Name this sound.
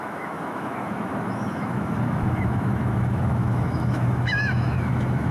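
osprey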